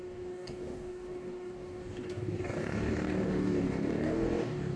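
A road vehicle driving past, its engine note rising in pitch as it accelerates. It grows louder from about halfway through and is loudest near the end, over a steady hum.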